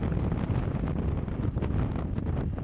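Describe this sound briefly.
Wind noise on the microphone over the running engine and road noise of a BMW F 850 GS parallel-twin motorcycle being ridden. It is a steady, dense rumble with no clear changes.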